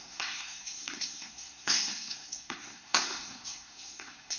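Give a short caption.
Tennis ball being struck by racquets and bouncing on an indoor hard court during a doubles rally.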